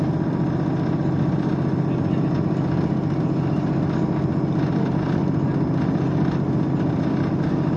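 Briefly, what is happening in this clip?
Diesel engine of a passenger train running steadily at a constant pitch, heard from inside the carriage.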